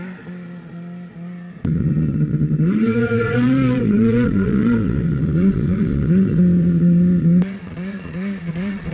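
Ski-Doo 600 RS race snowmobile's two-stroke engine revving up and down again and again as the sled is ridden over grass. It is loudest from about one and a half seconds in to about seven and a half seconds in, then the revs rise and fall in quick bursts.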